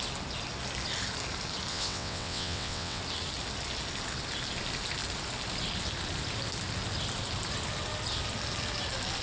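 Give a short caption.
Water spraying from the hose nozzle of a Nemo Helio pressure shower, a steady patter onto grass and gravel.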